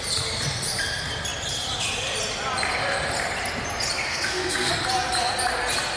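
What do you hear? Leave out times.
Basketball being dribbled and bouncing on a court during a game, with a run of short knocks, under background voices of players and onlookers.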